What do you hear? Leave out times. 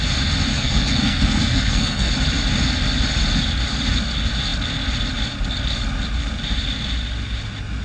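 On-board sound of a motorcycle ride: engine running, with wind rushing over the microphone.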